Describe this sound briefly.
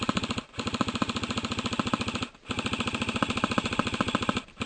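Airsoft rifle firing on full auto: a fast, even rattle of shots in about five long strings, broken by short pauses.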